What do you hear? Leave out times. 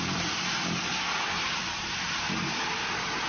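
Pressure washer spraying a jet of water against the steel smoker barrel: a steady hiss with the washer's motor running underneath.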